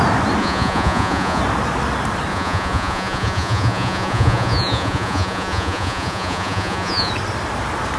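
Two short, downward-sliding bird chirps, about four and a half and six and a half seconds in, over a steady low outdoor rumble.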